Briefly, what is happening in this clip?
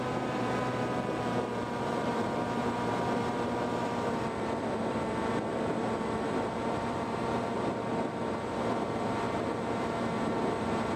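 Motor and propeller of an FPV flying-wing model plane running steadily, heard from its onboard camera.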